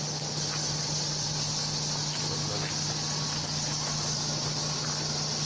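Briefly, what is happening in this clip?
Outdoor field ambience: a steady high-pitched chorus with faint, scattered short chirps over a low steady hum.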